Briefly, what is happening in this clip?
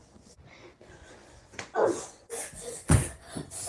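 A boy grunting and crying out with effort in short sliding vocal sounds as he wrestles with his own hand.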